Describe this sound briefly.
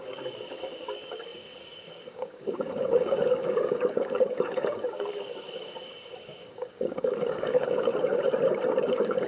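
A scuba diver breathing underwater through a regulator.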